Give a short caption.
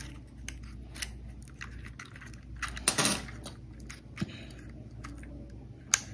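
Scattered small clicks and rattles of plastic drone-arm parts and a motor being handled and fitted together.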